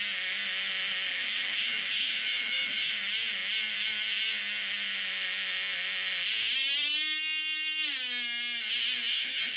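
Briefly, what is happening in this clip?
Cox Medallion .051 two-stroke glow engine with an RC throttle carburettor running with a painfully high-pitched whine.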